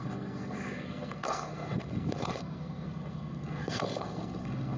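Sharp cracks of a cricket bat striking a cricket ball in practice nets, three in all, the loudest about two and a half seconds in and the last as the batter plays a shot. The bat has small cracks that its user judges superficial, though he feels it no longer sounds the same.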